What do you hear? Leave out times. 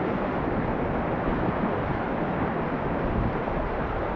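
Whitewater rapids of a river rushing steadily.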